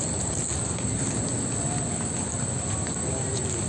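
A crunchy bite into a fried bean-sprout spring roll right at the start, then faint chewing over steady low background noise.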